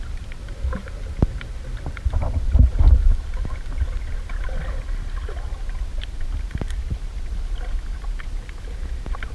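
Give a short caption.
Underwater ambience: a steady low rumble of moving water with scattered sharp clicks.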